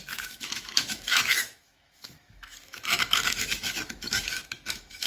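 Hand drywall saw rasping back and forth through the fiberglass laminate of a sailboat's hull bottom in quick strokes, with a short pause about one and a half seconds in.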